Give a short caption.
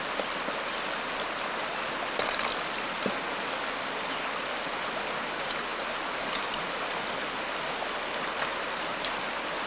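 Steady rush of a shallow creek running over a gravel and cobble bed. A few short sharp clicks break through it.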